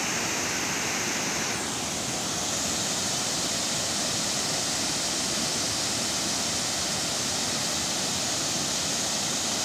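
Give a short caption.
Water rushing over a weir and dam spillway: a steady, even rush of falling water that shifts slightly in tone a few times.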